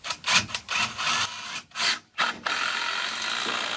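Power drill working a screw into a wooden frame board: a string of irregular clicks and knocks, then a steady run of the drill for about a second and a half that cuts off suddenly.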